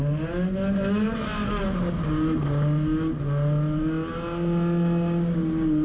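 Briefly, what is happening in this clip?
Volvo drift car's engine heard from inside the cabin, revving up and down repeatedly through a drifting lap.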